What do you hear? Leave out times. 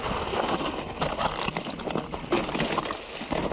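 Mountain bike riding down a rough dirt and rock trail: tyres rumbling over the ground with constant small knocks and rattles from the bike, and wind noise.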